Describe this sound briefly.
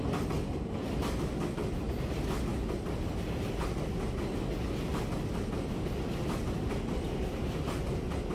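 New York subway train of R188 cars pulling into an elevated station. The steel wheels give a loud rumble with repeated clacks on the rail joints as the cars pass.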